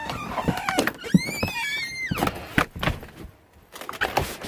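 A door being opened: clicks and knocks from the latch and handle, with a high squeak that rises and falls about one and a half seconds in.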